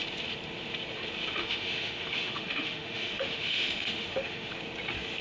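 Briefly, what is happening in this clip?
Rustling and crackling in wood-shavings bedding, with irregular small clicks and crunches, as a donkey noses and eats through it with its head down. A steady hum runs underneath.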